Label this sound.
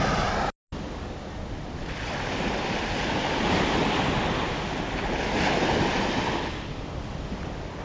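ocean waves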